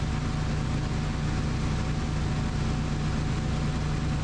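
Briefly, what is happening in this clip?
Nissan 300ZX Z32's 3.0-litre VG30DE V6 started: a brief crank.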